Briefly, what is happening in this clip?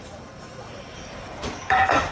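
Kitchenware clatter as a glass baking dish and utensils are handled on a counter.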